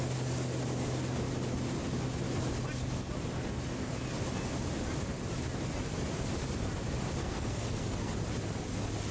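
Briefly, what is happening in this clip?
Motorboat engine pulling a wakeboarder.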